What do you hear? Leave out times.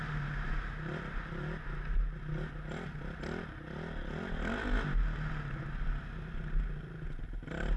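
Four-stroke dirt bike engine revving up and down as the bike is ridden hard over a rough dirt track, heard from a helmet-mounted camera. Frequent sharp knocks and clatter come from the bike over bumps.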